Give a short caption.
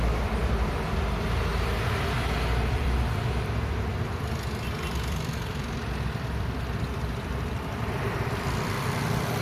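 Road traffic: cars and motor scooters passing on a wide street, a steady hum of engines and tyres.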